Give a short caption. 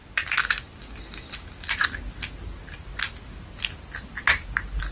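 Irregular small clicks and ticks of a precision screwdriver and hard plastic and metal parts of a budget spinning reel being handled during disassembly.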